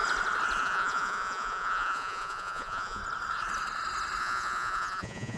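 Military transport helicopter running, a steady high turbine whine mixed with rushing wind on the microphone. About five seconds in it cuts abruptly to a lower, steadier helicopter drone.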